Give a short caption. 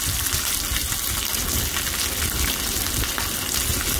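Thick-cut bacon and maitake mushrooms frying in their fat on a cast-iron griddle: a steady sizzling hiss with frequent small crackles and pops.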